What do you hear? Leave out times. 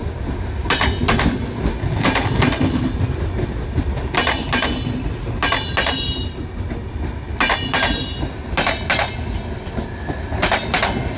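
Passenger coaches of a train rolling past close by, their wheels clacking over rail joints. The clacks come again and again, often in quick pairs, over a steady low rumble.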